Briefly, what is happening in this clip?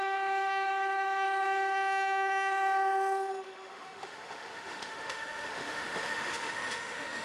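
Billard A150D diesel railcar approaching, its running noise growing louder.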